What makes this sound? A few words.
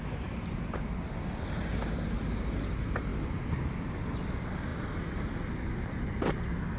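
traffic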